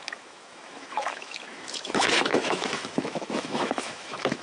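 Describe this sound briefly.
Kayak paddle strokes in calm water: splashing and dripping in two spells.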